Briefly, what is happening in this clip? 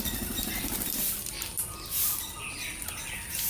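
Rose-ringed parakeets at a feeder: many short scattered chirps and calls, with flapping wings as birds come and go.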